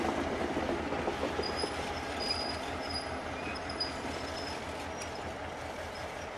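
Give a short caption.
Diesel locomotives hauling a train of beet wagons.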